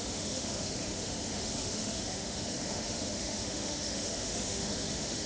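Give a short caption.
Paint booth extraction running with a steady rumble.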